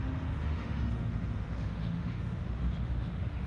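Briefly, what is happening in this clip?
Steady low rumble of outdoor urban ambience.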